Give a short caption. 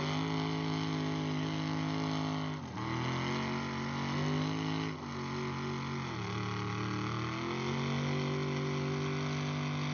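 Big-block engines of two mega mud trucks held at high revs under full load as they pull against each other in a tug of war, their giant tyres spinning on concrete. The engine pitch stays high and steady, dipping briefly and climbing back several times.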